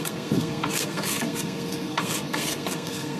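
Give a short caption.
Plastic spreader scraping body filler across a car door panel: repeated short scrapes and light clicks as the filler is spread and smoothed.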